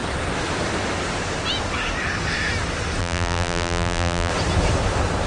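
Ocean surf breaking and washing up a sand beach: a steady rush of waves, with a heavy low rumble underneath. A few faint, short high chirps come about one and a half seconds in.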